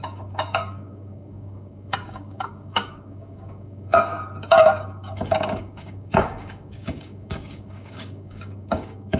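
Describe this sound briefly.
A metal fork clinking and scraping against a glass mixing bowl while flaking canned tuna, in irregular taps with a few busier scraping spells. A steady low hum runs underneath.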